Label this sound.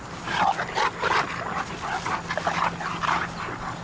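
dog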